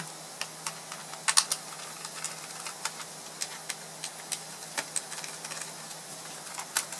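Scattered light clicks and taps of a small screwdriver and fingers on a laptop's plastic underside and hard-drive bay screws, with a faint steady hum underneath.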